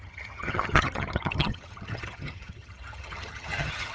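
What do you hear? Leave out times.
Water sloshing and splashing right at an action camera's microphone as a swimmer moves through the sea toward the rocks, in irregular surges.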